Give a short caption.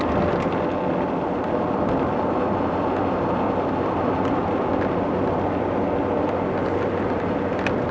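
Cabin noise of a car being driven: a steady hum of engine and road noise.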